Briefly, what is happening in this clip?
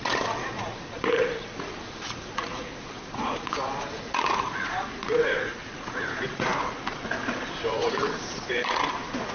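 A tennis racket hitting the ball during backhand practice on a hard court.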